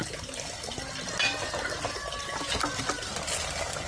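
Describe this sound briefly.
Pot of water heating over a wood fire: a run of small crackling ticks over a faint hiss.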